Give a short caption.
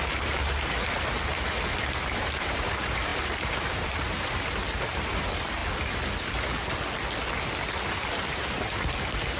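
Steady rain falling: an even, dense hiss of drops with faint individual drop ticks, holding at one level throughout.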